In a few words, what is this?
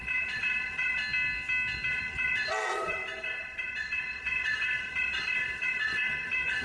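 train horn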